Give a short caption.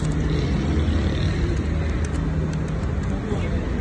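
Steady road-traffic rumble from passing cars, with faint indistinct voices in the background.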